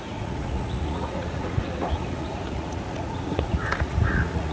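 An animal calling: four short calls about a third of a second apart, starting about three and a half seconds in, over faint outdoor background noise with a few light clicks.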